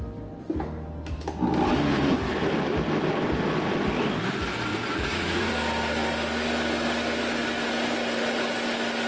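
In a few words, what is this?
blender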